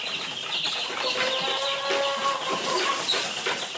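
Laying hens in a chicken coop: one hen gives a long drawn-out call starting a little over a second in, with fainter short calls around it.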